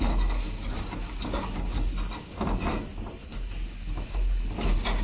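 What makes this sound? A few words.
refrigerant leak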